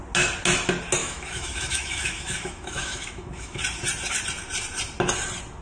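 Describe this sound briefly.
A metal utensil scrapes and clinks around a stainless steel saucepan, stirring a butter-and-flour roux as it toasts toward golden.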